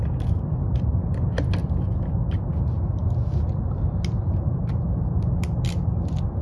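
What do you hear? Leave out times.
Hand tools and small metal parts clicking and scraping as a carburetor is fastened onto a Husqvarna 360 BT leaf blower.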